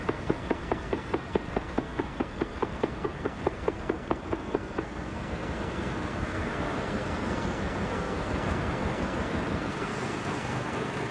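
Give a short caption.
Heavy diesel machinery running, mostly a steady engine noise.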